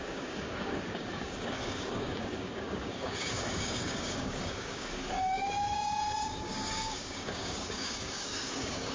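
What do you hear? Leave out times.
Steam-hauled heritage passenger train running steadily, wheels clicking over the rail joints.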